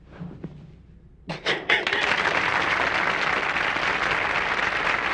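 Studio audience applause, breaking out suddenly about one and a half seconds in and then holding steady.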